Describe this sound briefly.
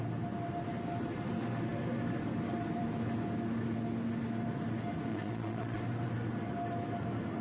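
Overhead travelling crane running along its rails in a factory hall while carrying a large diesel engine: a steady mechanical rumble with a constant whine held throughout.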